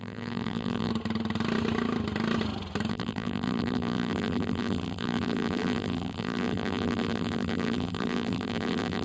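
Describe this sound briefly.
Motorcycle engine exhausting through a new chrome silencer.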